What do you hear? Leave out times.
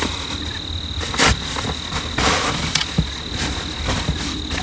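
Crickets singing as a steady high-pitched tone.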